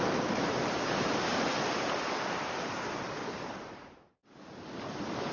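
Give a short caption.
Ocean surf.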